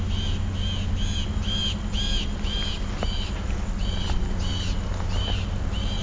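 A bird calling one short, arching note over and over, about two a second, with a brief pause partway through.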